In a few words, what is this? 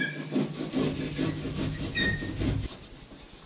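foam board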